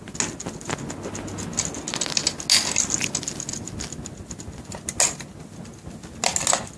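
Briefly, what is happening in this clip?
Irregular clicks and knocks of hands handling a battery-powered wall clock and its small plastic parts.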